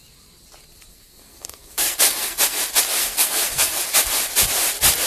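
Hand-milled soybean grits rattling and rustling in a round bamboo winnowing tray shaken by hand, starting about one and a half seconds in as quick rhythmic strokes, about four or five a second. The shaking separates the husks from the grits.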